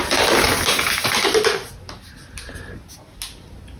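Rapid crackling and rustling of a diamond painting canvas and its plastic cover film being handled, stopping about two seconds in.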